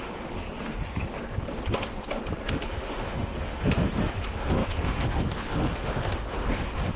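Wind buffeting the microphone of a mountain bike rider on the move, with a steady low rumble and many scattered sharp clicks and rattles from the bike over rough ground.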